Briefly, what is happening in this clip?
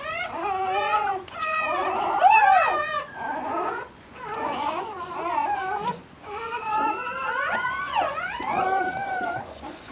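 A litter of newborn Bouvier des Flandres puppies whimpering and squealing: many high, wavering calls that rise and fall and overlap almost without a pause.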